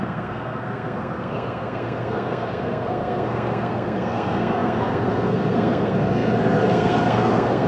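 Diesel locomotives of an approaching Union Pacific train, their engine sound growing steadily louder.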